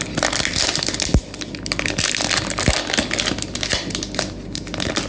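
Foil wrapper of a Topps baseball card silver pack being torn open by hand: irregular crinkling and tearing of the foil, with a few sharp snaps.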